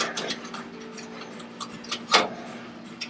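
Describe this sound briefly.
Scattered sharp clicks and light knocks of small metal parts and tools being handled, over a faint steady hum.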